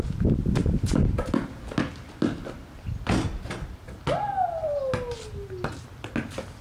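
Basketball dribbled on a concrete driveway, about two bounces a second, then a shot at the hoop. About halfway through, a long cry that falls steadily in pitch.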